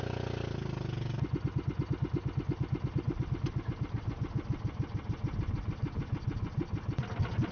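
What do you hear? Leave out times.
A small engine running loud and steady, its pitch sagging briefly.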